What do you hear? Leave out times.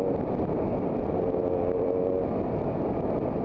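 Trail motorcycle engine heard from the rider's helmet camera.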